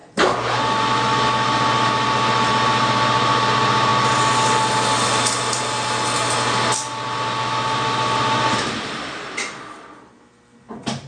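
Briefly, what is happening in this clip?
A few light clicks and knocks of handling.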